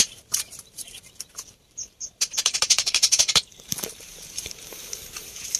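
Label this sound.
knocking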